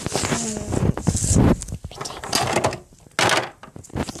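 Handling noise from the recording camera being moved about: a run of knocks and thumps with rubbing, the loudest about two seconds in.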